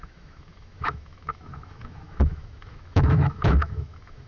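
Airsoft gunfire: single sharp cracks about a second in and again at about two and a half seconds, then two louder short bursts a little after three seconds. A steady rumble of wind and movement runs underneath.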